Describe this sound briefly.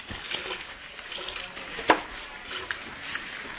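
Cow being milked by hand.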